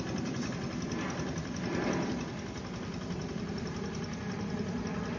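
Two-wheel hand tractor's single-cylinder diesel engine running steadily with a fast, even firing beat as it plows a flooded rice paddy.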